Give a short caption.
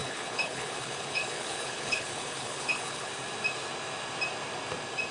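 Hot air rework gun blowing steadily onto an iPhone 5s logic board to heat it for desoldering.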